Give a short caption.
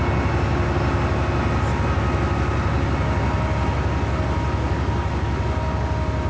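SBB Am 843 diesel-hydraulic shunting locomotive running close by as it hauls a train of track maintenance machines.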